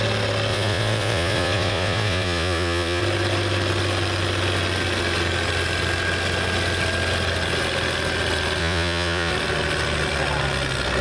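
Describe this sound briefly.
International Harvester farm stock tractor's diesel engine running hard under load, pulling a weight-transfer sled.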